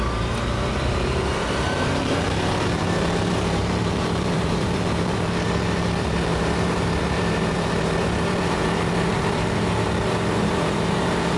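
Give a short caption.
Light aircraft's piston engine and propeller opened up to full power for a short takeoff.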